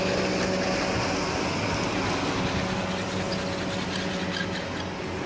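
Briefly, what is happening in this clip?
Fire-by-friction hand drill: a wooden spindle spun back and forth between the palms, rubbing against a wooden hearth board without pause.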